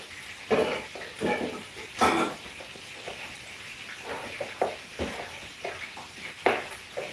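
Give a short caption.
Kitchen knife slicing carrot on a plastic chopping board: irregular taps and clicks of the blade striking the board.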